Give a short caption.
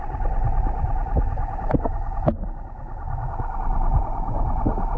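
Underwater recording: a steady motor hum carried through the water, over a low muffled rumble with scattered dull knocks from the submerged camera.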